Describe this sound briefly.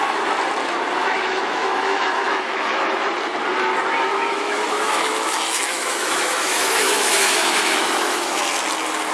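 A pack of late model stock cars racing, many V8 engines running at once, their pitch rising and falling as the cars lift into the turns and accelerate out.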